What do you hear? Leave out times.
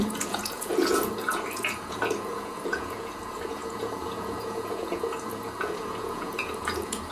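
A thin stream of tap water running steadily into a ceramic bidet bowl, with frequent sharp splashes and drips.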